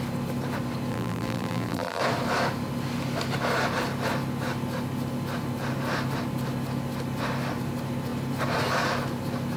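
Hands pressing and smoothing shortcrust dough up the sides of a metal springform pan: faint rubbing, with two louder soft swishes, one about one and a half seconds in and one near the end, over a steady low hum.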